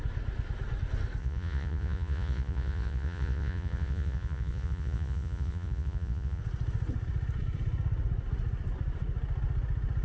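Motorcycle engine running steadily at low speed, heard from on the bike, with a fast even pulse of its firing strokes.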